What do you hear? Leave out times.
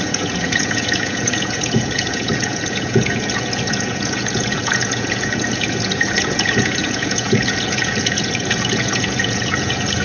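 Aquarium air bubbler and filter: a steady bubbling and trickling of water with fine crackles from the bursting bubbles.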